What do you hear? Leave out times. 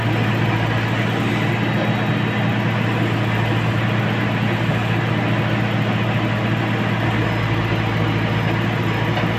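JCB 3CX backhoe loader's four-cylinder diesel engine running steadily at an even pitch while the backhoe arm digs, heard from inside the operator's cab.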